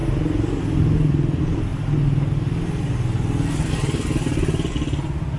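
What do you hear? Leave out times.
Street traffic: car and motorcycle engines running at a junction, a steady low hum with a few short clicks.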